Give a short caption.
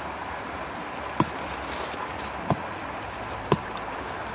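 Charcoal embers crackling under a spit-roasted whole pig: about five sharp, irregularly spaced pops over a steady hiss.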